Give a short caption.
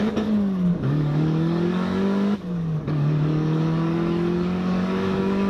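Turbocharged Mazda Miata's four-cylinder engine under hard acceleration, heard from inside the cabin.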